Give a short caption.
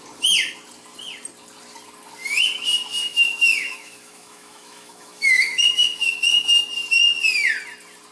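Whistling.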